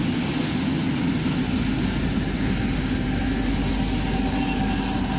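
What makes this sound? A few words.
train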